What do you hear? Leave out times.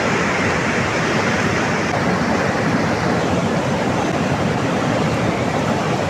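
Swollen, muddy mountain river in spate, rushing steadily over stones as an even hiss of fast water.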